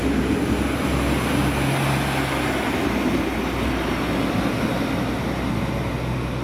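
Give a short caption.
DB Regio diesel multiple unit pulling out, its diesel engines running under power and its wheels rolling on the rails.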